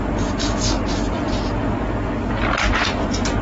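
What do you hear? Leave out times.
Comic magazine pages being turned by hand.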